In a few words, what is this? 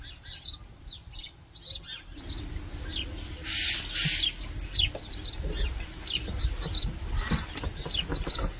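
bird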